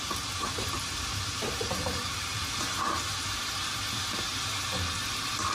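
Onion slices sizzling quietly in melted butter in a skillet, with a few light clicks of a plastic spoon stirring against the pan.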